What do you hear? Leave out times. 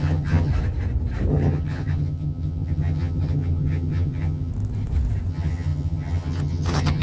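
Steady low rumble of a coach's engine and road noise, heard from inside the cabin while the bus drives.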